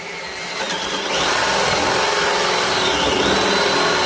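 Cordless drill running, its bit boring through the wooden stand. The motor picks up speed and grows louder about a second in, then runs steadily, its pitch sagging briefly under load midway.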